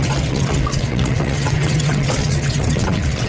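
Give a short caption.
Steady rain falling, with many small drops ticking and a continuous low hum underneath.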